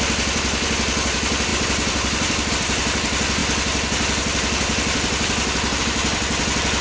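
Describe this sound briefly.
Homemade garden tractor's small engine running steadily, driving its hydraulic pump.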